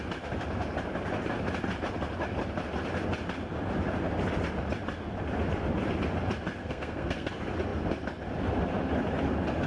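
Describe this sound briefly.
Indian Railways express train running at speed, heard from an open coach door: a loud, steady rumble with the clickety-clack of the coach wheels over rail joints, mostly while passing through a tunnel.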